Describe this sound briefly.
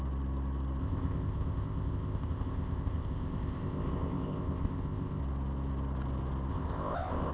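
Light aircraft's propeller engine running steadily in flight, a loud, even drone.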